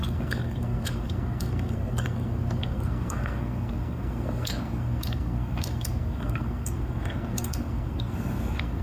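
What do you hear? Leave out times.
Gum chewed close to the microphone: an irregular run of sharp, wet clicks and smacks over a steady low hum.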